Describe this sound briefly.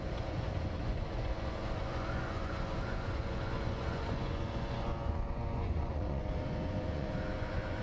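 Two-stroke underbone motorcycle engine running steadily at cruising speed, with wind rush on the microphone.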